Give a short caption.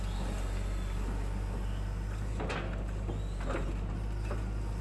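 Hitachi hydraulic excavator's diesel engine running steadily, heard from the operator's cab.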